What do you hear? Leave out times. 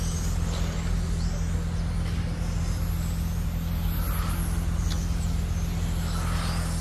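Radio-controlled race cars lapping a track.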